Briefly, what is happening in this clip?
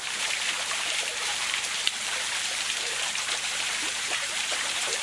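Running water splashing and trickling steadily. Its tone shifts abruptly a few times.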